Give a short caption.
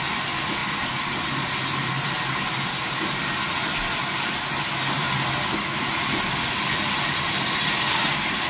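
Large vertical band saw running and cutting timber.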